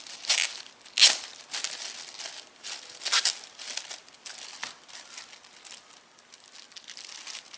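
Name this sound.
plastic bag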